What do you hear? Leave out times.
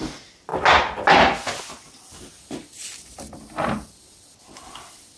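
Test weights being lifted off an MDF model bridge and set down by hand.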